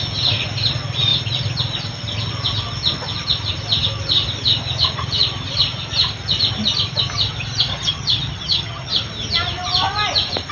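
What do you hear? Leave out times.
Outdoor ambience: a steady, fast, high-pitched pulsing chorus, with a few fainter, lower wavering calls now and then.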